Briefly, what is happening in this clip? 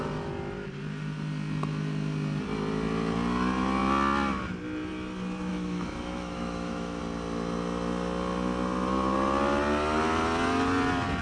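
Yamaha R1 crossplane inline-four sportbike engine at racing speed, with wind rushing over the helmet microphone.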